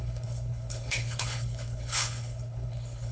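A pastry brush dabbing egg wash onto soft risen bread dough, a few brief soft brushing sounds about a second and a half and two seconds in, over a steady low hum.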